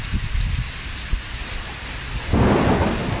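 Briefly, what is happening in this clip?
Heavy rain pouring onto a river's surface, a steady hiss, with low rolls of thunder.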